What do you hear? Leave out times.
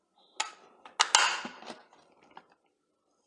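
Hands working a screwdriver in the screws of a white plastic hand mixer's housing and handling the casing: irregular clicks, scrapes and knocks of plastic and metal tools against each other and the table.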